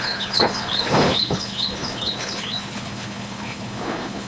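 A small bird chirping a quick run of about a dozen short, high, falling chirps over the first three seconds, with a few faint knocks mixed in.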